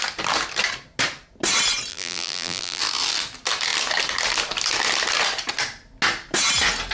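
Plastic and paper wrapping crinkling and tearing as it is peeled off a toy capsule ball, in three or four stretches with short pauses between them. A couple of sharp clicks near the end, as the plastic capsule is handled open.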